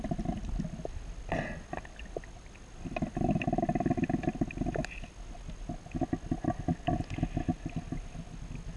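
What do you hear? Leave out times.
A snorkeler breathing through a snorkel, heard muffled through the water by the underwater camera.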